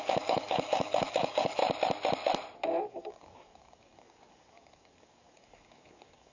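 Airsoft electric rifle firing a rapid string of about seventeen shots, around seven a second, for about two and a half seconds, then stopping.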